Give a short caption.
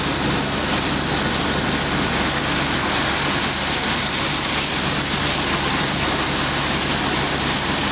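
A heavy engine running steadily, a low even hum under a loud, constant rushing noise.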